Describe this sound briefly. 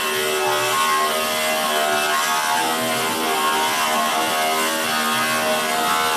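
Angle grinder running and grinding steel, its motor whine wavering in pitch as the disc is pressed into the metal.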